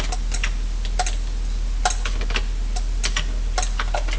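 Computer mouse clicking about ten times at uneven intervals, each a short sharp click, as mesh faces are selected one after another, over a steady low electrical hum.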